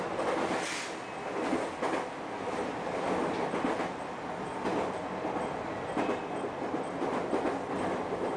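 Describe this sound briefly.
JR Kyushu 813 series electric train running, heard from the cab: a steady running rumble with irregular sharp clacks as the wheels cross rail joints and points.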